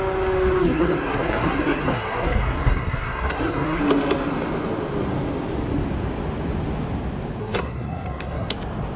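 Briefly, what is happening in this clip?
Zero 10x electric scooter being ridden.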